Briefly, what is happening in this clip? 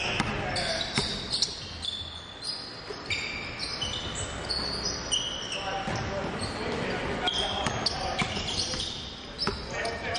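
Indoor basketball game in a gymnasium: sneakers squeaking sharply on the hardwood court, the ball bouncing, and players' voices calling out.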